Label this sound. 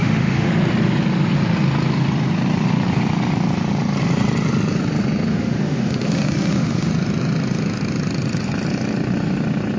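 race car engine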